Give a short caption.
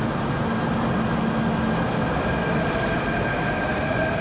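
A Hyundai-Rotem K-Stock electric multiple unit of the MTR Tung Chung Line pulling out of the station and passing close by as it gathers speed: a steady loud rumble of wheels on rail, with a faint motor whine rising in pitch.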